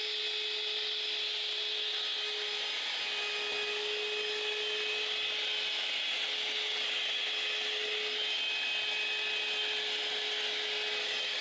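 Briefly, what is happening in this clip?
Canister wet/dry vacuum cleaner running steadily off a 1000 W power inverter, as the heavy load in a discharge test of a 12 V battery: an even rush of air with a constant hum.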